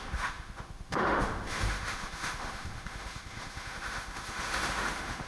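A styrofoam packing insert is pulled from a cardboard box, with a sharp thump about a second in. Then comes a steady soft rustle of plastic wrapping being handled.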